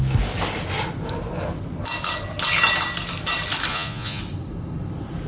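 Cooked clams in their shells tipped from a frying pan into a ceramic serving dish: the shells clatter and clink against each other and the dish. It comes in two spills, starting about two seconds in and lasting some two and a half seconds.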